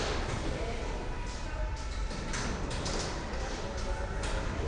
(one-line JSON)
{"title": "Paris, Place De La Republique, Metro station entrance", "date": "2011-05-20 11:15:00", "description": "Metro station entrance", "latitude": "48.87", "longitude": "2.36", "altitude": "39", "timezone": "Europe/Paris"}